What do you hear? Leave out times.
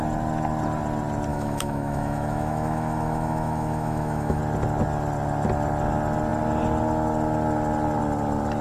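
Knocks and clicks of gear being handled in a plastic kayak.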